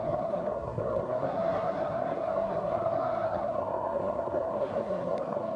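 Eerie sustained tone over a low rumble on the opening-titles soundtrack; the tone slowly wavers in pitch, like a howling wind effect.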